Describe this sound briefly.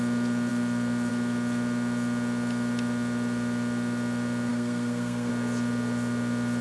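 Kenmore microwave oven running: a steady low electrical hum from its transformer and magnetron, unchanging throughout.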